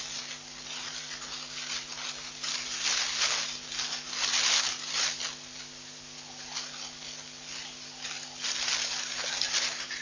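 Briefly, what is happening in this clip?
Outdoor bush ambience through a webcam microphone.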